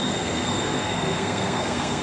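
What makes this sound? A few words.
metro train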